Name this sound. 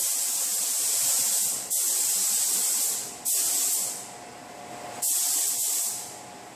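spray gun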